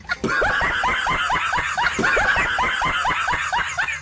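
A person snickering: a rapid run of short laughs, about four a second, that starts and stops abruptly.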